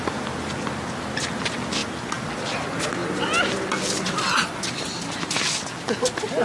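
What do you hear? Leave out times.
A few sharp pops of tennis balls struck by rackets and bouncing on a hard court, scattered through.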